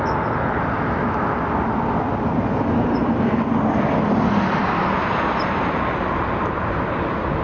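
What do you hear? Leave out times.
Jet airliner engine noise.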